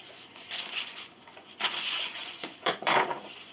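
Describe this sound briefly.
A piece of wood being cut by hand.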